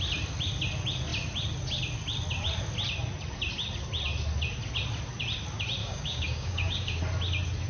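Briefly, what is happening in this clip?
Forest ambience.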